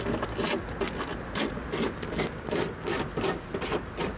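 10 mm socket wrench turning and loosening a small steel bolt: a run of irregular metal clicks and scrapes, about two or three a second.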